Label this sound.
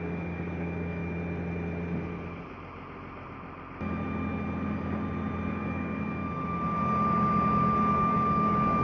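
aircraft engine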